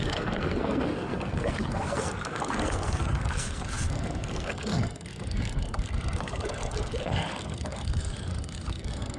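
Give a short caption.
Shallow river water splashing and rushing close to the microphone, with jacket fabric brushing over it and scattered knocks, as a small hooked trout is reeled in and landed.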